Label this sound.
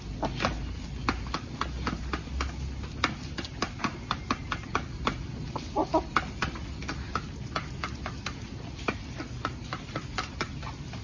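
chicken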